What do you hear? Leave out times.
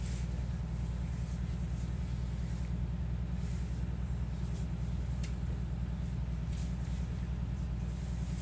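MCI Classic city bus's diesel engine and drivetrain running with a steady low drone, heard from inside the passenger cabin while the bus is moving, with a few faint clicks and rattles.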